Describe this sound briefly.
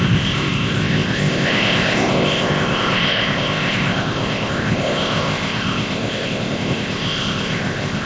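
Twin-engine jet airliner on final approach, its engines giving a steady rushing roar with faint held tones mixed in.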